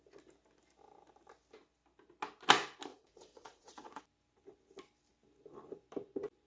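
Small plastic clicks, taps and scrapes from handling a BMW E46 instrument cluster and working at it with a small hand tool. The clicks come in scattered bursts, and the loudest one is a sharp clack about two and a half seconds in.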